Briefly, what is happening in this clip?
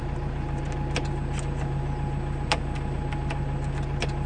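Van engine idling steadily, heard from inside the cabin.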